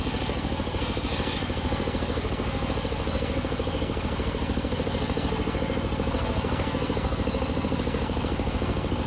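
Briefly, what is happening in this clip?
Large table circular saw running steadily as it rips a teak log lengthwise, a continuous machine drone with the blade cutting through the wood.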